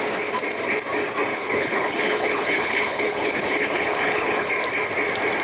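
G-scale model train heard from a camera car riding in its consist: steady rolling noise of the wheels running over the track, without pauses.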